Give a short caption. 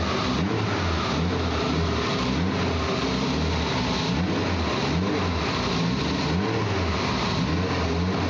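A modified car's engine heard from inside the cabin, revving up and down quickly.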